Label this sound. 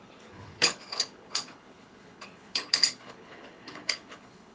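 lathe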